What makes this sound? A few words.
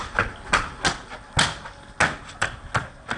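swim fins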